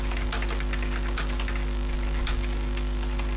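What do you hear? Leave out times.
Computer keyboard typing in scattered runs of key clicks, over a steady, fairly loud electrical mains hum.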